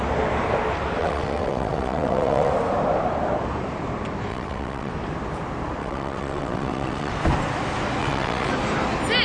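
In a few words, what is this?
traffic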